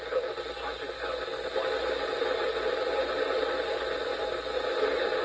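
Radio receiver static: a steady hiss with faint, garbled voice-like sounds mixed in.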